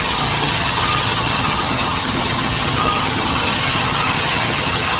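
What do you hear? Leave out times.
Sawmill band saw running steadily and cutting lengthwise through a timber slab, a continuous mechanical drone with a steady high tone from the blade.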